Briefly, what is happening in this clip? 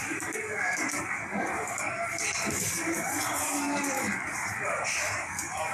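Indistinct voices talking in the background, too unclear to make out words.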